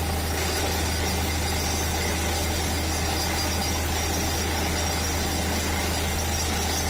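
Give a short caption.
Truck-mounted DTH (down-the-hole hammer) drilling rig drilling. Its engine runs steadily under a loud hiss of compressed air blowing rock dust out of the borehole.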